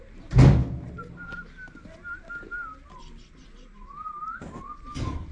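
A sudden loud thump a little under half a second in, then a thin, wavering whistle. It is held for a couple of seconds, breaks off, then glides up and settles on a lower steady note. A second, softer thump comes near the end.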